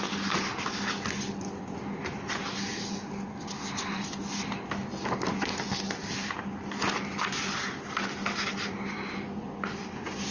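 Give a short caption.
A sheet of coloured paper being folded and creased by hand: scattered rustles and crisp crackles as the fingers press and run along the folds. A faint steady hum sits underneath.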